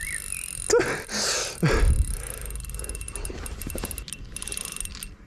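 Spinning reel and rod handling while playing a large hooked pike: faint, quick ticking from the reel through the second half, with knocks and a low rumble of handling. A short voiced exclamation comes about half a second in.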